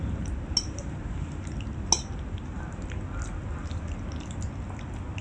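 A metal fork clinks sharply twice against a ceramic plate, near the start and again about a second later, with faint light ticks of the fork working through spaghetti over quiet room tone.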